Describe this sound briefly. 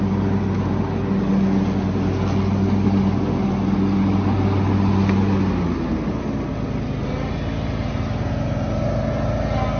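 John Deere X300 lawn tractor's Kawasaki engine running steadily under load as the tractor drives on its pedal-controlled drive.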